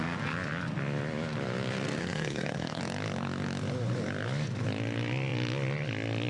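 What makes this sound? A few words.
engine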